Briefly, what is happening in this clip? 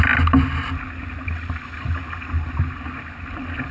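Water rushing and splashing along the hull of a Farr 40 racing yacht under sail, with a low rumble and scattered knocks.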